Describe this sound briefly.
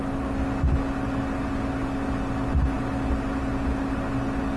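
Steady electrical hum and fan noise of a computer.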